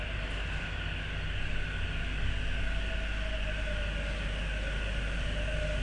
Düsseldorf, parking garage, alarm
Inside an inner city parking garage. The sound of a constant alarm signal and a service wagon passing by.
soundmap d - social ambiences and topographic field recordings
Düsseldorf, Germany